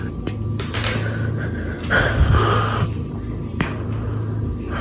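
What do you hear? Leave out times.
A person breathing near the microphone: three short breathy hisses.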